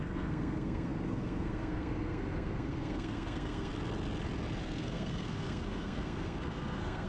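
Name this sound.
vehicle engine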